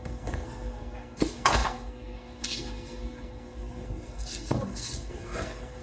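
Kitchenware handled on a counter: a few scattered knocks and clatters as a mixing bowl and a can of tomato sauce are moved and set down, over a faint steady hum.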